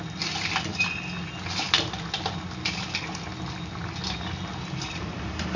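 Fried chicken pieces tipped from a steel bowl into a pan of simmering gravy, with scattered taps and scrapes of a spatula against the bowl over a steady low hum. Stirring in the pan begins near the end.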